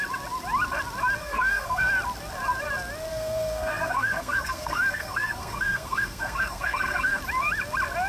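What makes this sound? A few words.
wolf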